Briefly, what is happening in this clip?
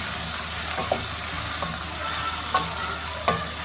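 Sliced onions and freshly added tomato wedges sizzling in hot oil in a nonstick pan while a spatula stirs them. The steady sizzle is broken by a few sharp knocks of the spatula against the pan.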